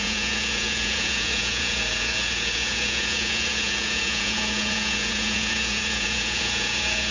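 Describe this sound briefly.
Thermwood five-axis CNC router running.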